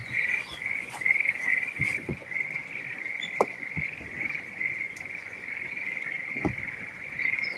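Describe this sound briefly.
A steady chorus of frogs calling all together, a dense fluttering trill held at one pitch. Scattered small clicks run through it.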